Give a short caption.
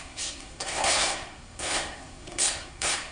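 Steel brick trowel scraping up mortar and spreading it, with irregular short scrapes and sharp clinks of the blade against brick and concrete.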